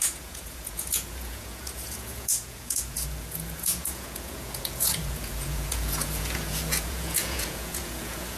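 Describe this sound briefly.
Small paper and adhesive handling sounds: scattered soft clicks and ticks as foam pop dots are peeled from their backing and a paper heart is pressed onto card stock.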